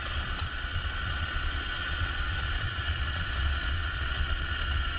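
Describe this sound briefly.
Eastwind mini crawler dozer running and pushing soil, its engine carrying a steady high whine.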